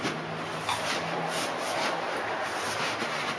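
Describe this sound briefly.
Corrugated cardboard scraping and rubbing as an outer shipping box is worked up and off a white inner box, in a run of short irregular scuffs.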